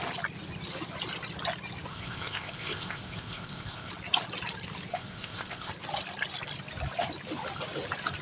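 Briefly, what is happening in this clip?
Shallow seawater trickling and lapping at the shoreline, with scattered faint clicks and knocks from handling the rod, line and a just-landed fish.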